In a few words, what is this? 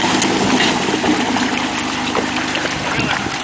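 jeep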